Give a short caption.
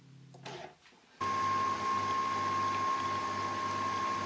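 Nespresso Vertuo capsule coffee machine brewing. There are a few clicks and knocks as it is closed and started.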